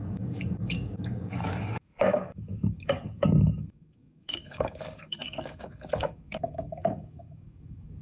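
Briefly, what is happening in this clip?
Kitchen prep sounds in several short cut-together stretches: clinks and knocks of a glass mason jar and dishes, liquid dripping and pouring, and chopsticks clicking against the glass while sliced cucumbers are stirred in the jar.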